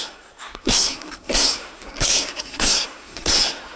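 Boxing gloves striking a hanging Geezers heavy punch bag, six power punches in a row, about one every two-thirds of a second, each a sharp thud.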